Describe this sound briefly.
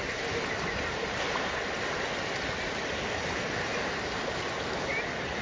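Choppy sea water lapping and splashing close by, a steady rushing wash of small waves.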